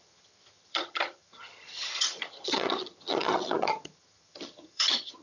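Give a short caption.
A thin plywood boat plank being handled against the wooden rib bands of a building mold: irregular knocks, taps and scrapes of wood on wood as it is pressed into place and shifted.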